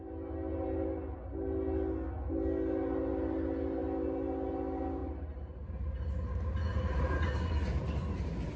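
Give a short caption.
Diesel locomotive passing close by, sounding its chime air horn in three blasts, the last one long, over a heavy engine rumble.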